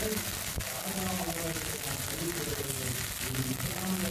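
Oil sizzling steadily around kuzhi paniyaram frying in the wells of a cast-iron paniyaram pan, with one sharp click a little under a second in.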